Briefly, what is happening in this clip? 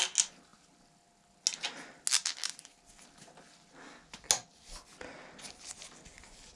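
Light metallic clicks and clinks of an Allen key and handlebar-stem parts being handled while the handlebars and stem are taken off a carbon road bike.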